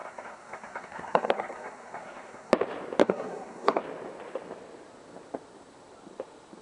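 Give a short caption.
Fireworks going off: two spells of rapid crackling and sharp bangs.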